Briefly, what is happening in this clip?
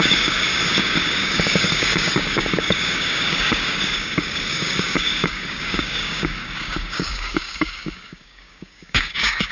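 Skis sliding and scraping over packed snow, with wind rushing over a GoPro camera and many sharp knocks throughout.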